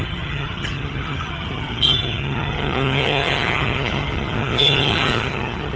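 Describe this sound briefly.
Road traffic rumbling steadily.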